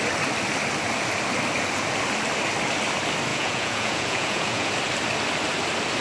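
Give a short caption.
Rocky mountain stream rushing over boulders and small cascades: a steady, even rush of water.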